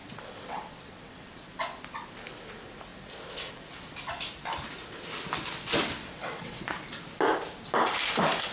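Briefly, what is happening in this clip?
Caique parrot playing with a ping pong ball: faint scattered taps and clicks of the light plastic ball being nudged about.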